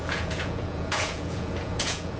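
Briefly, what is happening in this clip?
Three sharp knocks.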